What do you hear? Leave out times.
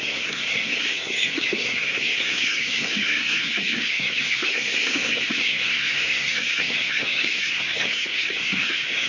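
A large flock of young chickens peeping and cheeping all at once in a dense, continuous chorus of high calls.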